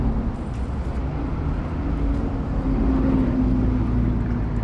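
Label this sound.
traffic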